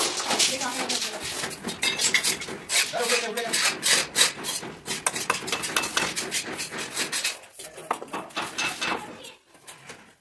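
Hand work at a window opening: rubbing and scraping against the wall and frame, then a run of quick, light hammer taps. The sound thins out to scattered clicks near the end.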